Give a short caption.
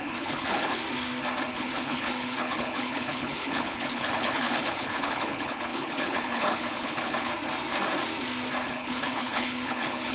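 FDM 3D printer mid-print: its stepper motors whine in shifting tones as the print head moves back and forth, over the steady whir of the print-head cooling fan.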